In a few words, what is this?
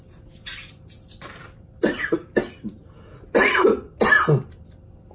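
cough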